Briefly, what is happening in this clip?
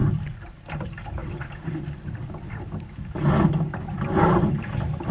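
Sailing noise aboard a small sailboat.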